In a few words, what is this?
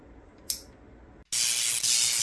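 clicks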